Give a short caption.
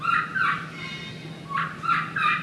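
A turkey caller imitating wild turkey calls by mouth.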